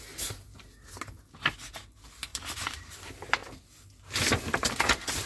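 Light handling noises: scattered soft clicks and taps as small model parts are handled, then from about halfway through a longer rustle of the paper pages of the assembly booklet.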